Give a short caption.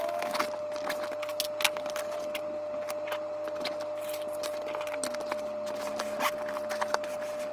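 Handling noise as small items are packed into a Louis Vuitton Pochette Métis leather handbag: scattered clicks, taps and rustles of objects against the bag and each other, over a faint steady hum.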